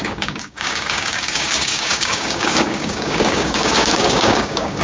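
Plastic bags and packaging crinkling and rustling as clothes are pulled out and handled. The crackle is soft at first and gets busier and louder in the last couple of seconds.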